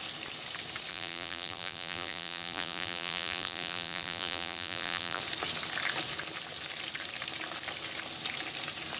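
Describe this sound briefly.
Hot oil sizzling steadily as battered pieces deep-fry in a frying pan: a dense hiss full of fine crackles.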